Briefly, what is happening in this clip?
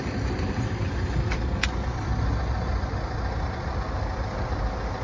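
A steady low rumble of an idling engine.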